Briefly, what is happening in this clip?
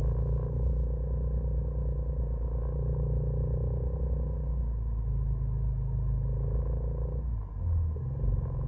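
Off-road vehicle engine running on board, its low rumble rising and falling in steps as the throttle is worked over uneven dirt trail.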